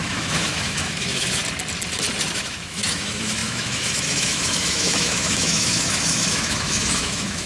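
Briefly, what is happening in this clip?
Home-built 18-inch gauge battery-electric trolley car running on its track: the wheels click and clatter over the rails over a steady low hum.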